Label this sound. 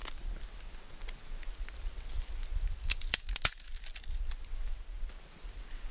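twigs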